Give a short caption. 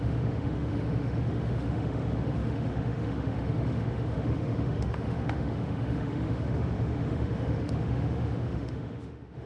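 Electric heat gun running steadily, its fan blowing hot air to shrink heat-shrink tubing over a soldered wire joint.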